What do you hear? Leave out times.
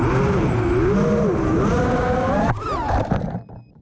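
FPV quadcopter motors whining, their pitch rising and falling with the throttle, heard from the onboard camera.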